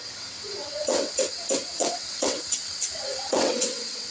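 Long knife chopping fibrous plant material on a wooden board: sharp, separate strokes about three a second, with a short pause a little after the middle. A faint steady high hiss runs underneath.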